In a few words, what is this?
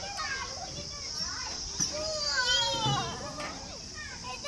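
children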